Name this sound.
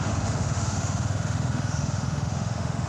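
vehicle engine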